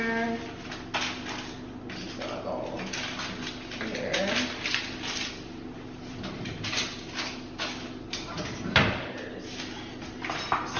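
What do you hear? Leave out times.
Plastic and paper packaging rustling and crinkling while things are unwrapped, with scattered clinks and knocks of dishes and kitchenware.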